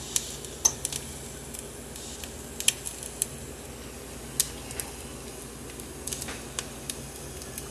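Scattered light clicks and taps at irregular intervals, typical of handling utensils and food in a kitchen, over a faint steady hum.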